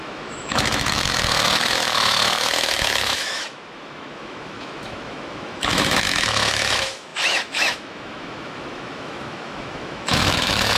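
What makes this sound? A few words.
impact wrench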